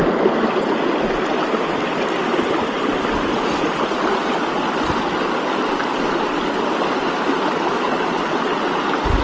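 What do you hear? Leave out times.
Shallow rocky creek running steadily over stones, a continuous rush and babble of water through the riffles.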